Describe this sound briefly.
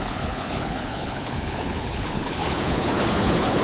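Sea surf washing up the beach, a steady rushing noise with wind buffeting the microphone.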